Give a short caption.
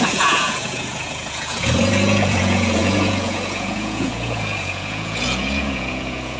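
A Chevrolet LUV four-wheel-drive engine revs hard under load as the truck climbs out of a muddy stream, its tyres churning and splashing through the water.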